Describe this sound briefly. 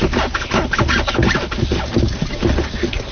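Hands twisting and working a toilet waste hose off the plastic outlet spigot of a Lectrasan treatment unit: scattered creaks, rubbing and small knocks.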